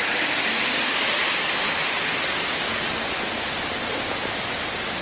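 Steady hiss of heavy rain, easing slightly toward the end.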